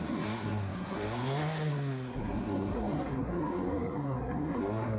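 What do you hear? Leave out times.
Ford Ranger Raptor's 2.0-litre twin-turbo diesel four-cylinder, breathing through a full turboback aftermarket exhaust, being revved over and over in the garage.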